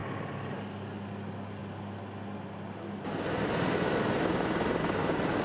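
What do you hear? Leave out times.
Helicopter turbine running steadily, a low hum under a broad rushing noise.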